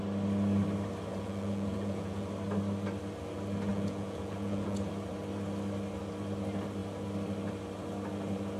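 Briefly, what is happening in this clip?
Logik L612WM13 front-loading washing machine on its Eco Wash programme, the drum motor humming steadily as the drum tumbles the laundry.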